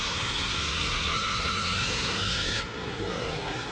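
FPV racing quadcopter's electric motors and propellers whining, heard through the onboard GoPro over a rush of air. The pitch holds steady and creeps up, then drops suddenly about three seconds in as the throttle is chopped for a dive or roll, and after that it wavers up and down as the throttle is worked.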